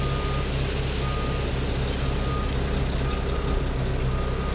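Dump truck's diesel engine running steadily with the PTO engaged to drive the hydraulic hoist, box raised to tip a load of gravel, heard from inside the cab. Over it, a warning alarm sounds short beeps about once a second.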